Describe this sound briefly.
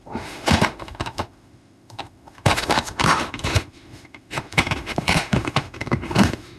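Plastic DVD cases being handled: snapping open and shut and knocking against each other, in a string of sharp clicks and short clattering bursts with brief pauses between them.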